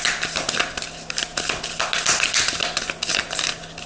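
Tarot deck being shuffled by hand: a rapid, uneven run of crisp card snaps and flicks, sharpest around the middle.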